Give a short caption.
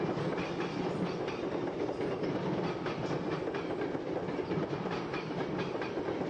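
A commuter train of electric multiple-unit cars passing, its wheels keeping up a steady run of clickety-clack over the rail joints.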